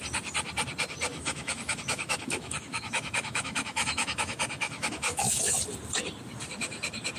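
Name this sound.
dog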